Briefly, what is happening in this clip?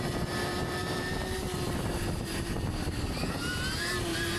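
Stark Varg electric dirt bike's motor whining, its pitch rising and falling again and again with the throttle, over a steady rush of wind and road noise.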